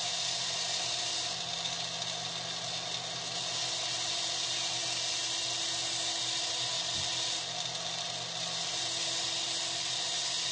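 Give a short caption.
Small high-speed rotary carving tool with a diamond bit grinding wet fire agate.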